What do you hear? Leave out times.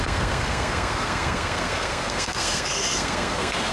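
Open-air ambience on a camcorder microphone.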